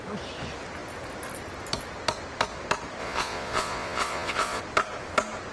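Hammer striking the wooden planks of trail steps, a steady run of sharp blows about two and a half to three a second, starting about one and a half seconds in.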